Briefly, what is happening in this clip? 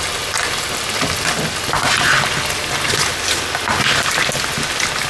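Pork, squash cubes and green beans sizzling in a frying pan in a little stock and black bean sauce, stirred with a utensil that scrapes and clacks against the pan several times.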